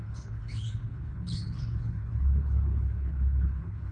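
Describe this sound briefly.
Black-winged lovebirds (Agapornis taranta) giving about half a dozen short, sharp, high-pitched chirps, spaced irregularly, over a steady low rumble.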